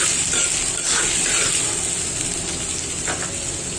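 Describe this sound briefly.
Chopped onion sizzling and crackling in hot oil in a black iron kadai.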